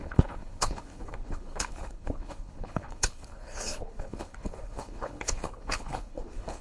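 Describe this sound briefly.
Close-miked eating sounds: a person chewing and smacking on mouthfuls of rice and roselle-leaf stew eaten by hand, with many sharp clicks and small crunches throughout.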